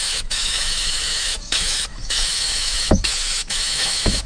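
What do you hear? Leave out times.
Aerosol spray paint can hissing as it sprays paint onto water to lay a hydro-dipping film, in a string of bursts with short breaks between them.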